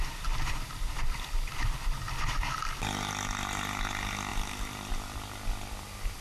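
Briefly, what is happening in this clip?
Low wind rumble and handling noise on a body-worn camera's microphone.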